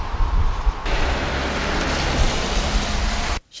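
Strong wind buffeting the camera microphone: a heavy low rumble under a rushing hiss that grows brighter about a second in, cutting off suddenly near the end.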